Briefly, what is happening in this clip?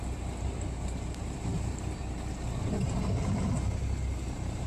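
Fishing boat's engine running with a steady low hum, under a haze of wind and sea noise.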